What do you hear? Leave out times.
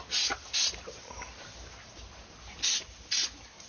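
Aerosol can of purple wound spray hissing in about six short bursts as it is sprayed onto a sow's sore ear to keep the flies off.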